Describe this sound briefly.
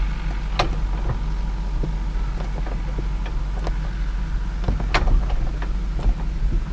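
Irregular sharp clicks and knocks over a steady low rumble while the propeller of the Jodel DR1050 is turned by hand with the magnetos off, ahead of a hand-prop start.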